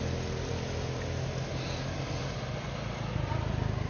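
A small engine running steadily at idle: a low, even hum.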